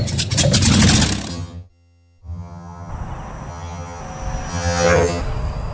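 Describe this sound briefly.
Electric ducted-fan model jet (E-flite F-15 Eagle, a single brushless motor driving a 64 mm fan) flying past: a steady whine over a rush of air.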